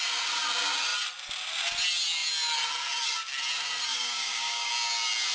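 Angle grinder cutting into a metal pipe post: a steady grinding hiss over the motor's whine, which sags and recovers in pitch as the disc bites. It eases off briefly twice, about one and three seconds in.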